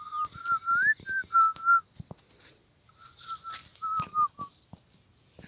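A person whistling a short tune in clear single notes, with one note gliding upward. There are two brief phrases with a pause of about a second between them.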